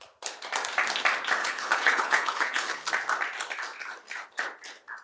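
Small audience applauding, starting about half a second in and dying away near the end, after a talk has ended.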